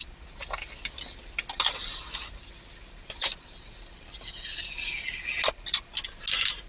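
Fingers picking at and peeling a sticker seal off a small cardboard box: faint scratching and rustling with a scatter of sharp clicks and taps, the loudest a single sharp click about three-quarters of the way through, followed by a quick cluster of clicks.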